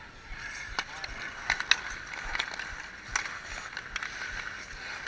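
Ice hockey skates scraping and carving on outdoor ice, with several sharp clacks of sticks and puck scattered through.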